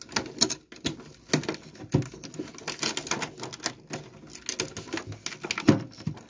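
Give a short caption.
Manual hand-crank shredder's cutters chewing through a sheet of plastic: a dense run of irregular crunching clicks.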